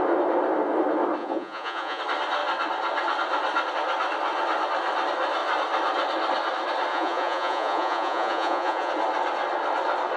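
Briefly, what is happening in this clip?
Steam trains running at speed: the steady rush and rattle of a moving train with a Victorian Railways R class steam locomotive running alongside on the parallel track.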